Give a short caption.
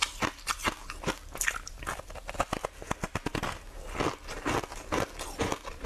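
Close-up crunching and chewing of a crunchy green-coated Chinese sweet ball.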